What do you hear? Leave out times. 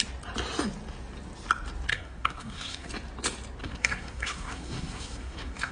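A metal spoon scraping and clinking against braised beef marrow bones and the plate, with close-up chewing and biting of the soft marrow.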